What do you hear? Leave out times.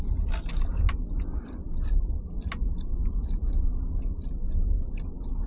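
Spinning fishing reel being cranked on a lure retrieve: scattered light clicks and ticks over a steady low rumble.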